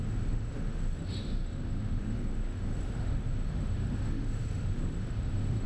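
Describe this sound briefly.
Heavy city road traffic: car and bus engines running in a steady low rumble.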